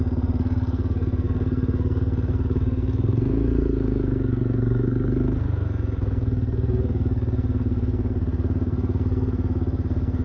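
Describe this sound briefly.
Yamaha Raptor 350 quad bike's single-cylinder four-stroke engine running while riding at low speed.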